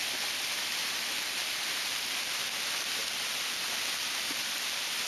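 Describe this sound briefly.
Heavy hail falling and striking the ground and steps, a dense, steady hiss that does not let up.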